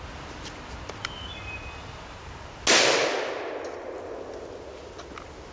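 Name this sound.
shotgun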